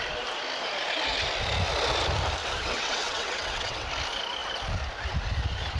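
Electric radio-controlled off-road buggies racing on a dirt track: a steady hiss of motors and tyres on gravel with faint high whines, and irregular low wind rumble on the microphone.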